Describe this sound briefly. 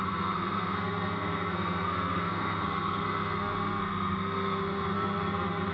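DJI Phantom quadcopter's motors and propellers buzzing steadily in flight, heard from the camera on board: a loud, even drone of several tones whose pitch wavers slightly as the throttle shifts.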